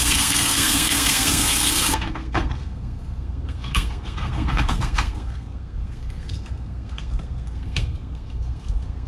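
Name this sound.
water tap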